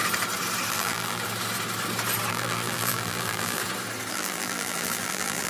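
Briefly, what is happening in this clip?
Lathe running steadily while a boring bar line-bores the camshaft bores of a Suzuki three-cylinder cylinder head, a steady machine hum.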